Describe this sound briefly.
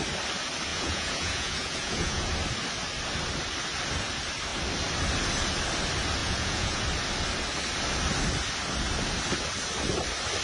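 Hurricane-force wind and driving rain in a steady, loud rush, gusting unevenly, with wind buffeting the microphone.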